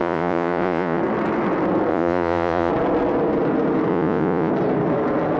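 Aircraft engine noise, loud and steady without a break.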